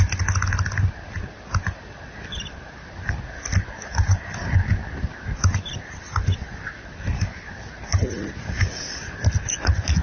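Typing on a computer keyboard: irregular, quiet keystroke clicks, with a quick flurry of keys about half a second in.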